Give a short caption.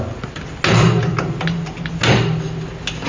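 Pleated HVAC air filter being slid into a return-air vent and the hinged vent grille pushed shut and latched.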